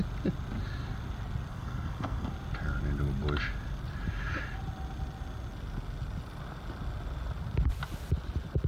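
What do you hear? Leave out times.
A car idling in a steady low rumble, heard from inside the cabin, with several sharp knocks or clicks scattered through.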